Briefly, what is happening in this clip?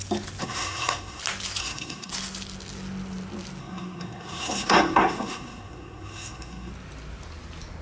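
Clinks, knocks and scrapes of small metal utensils against a ceramic plate and a small cast-iron skillet, in separate bursts.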